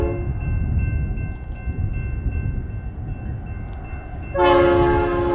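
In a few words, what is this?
train horn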